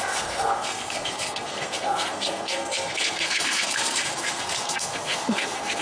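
Dog panting, a quick run of short breaths that is busiest in the middle, with a few faint whimper-like squeaks near the start.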